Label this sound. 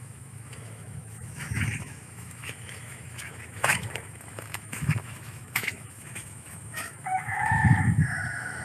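rooster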